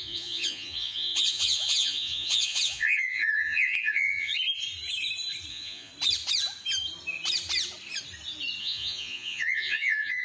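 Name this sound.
parakeet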